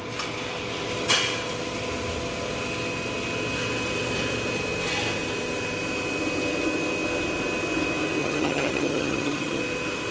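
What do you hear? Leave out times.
Square tube machine running steadily with a motor hum and whine.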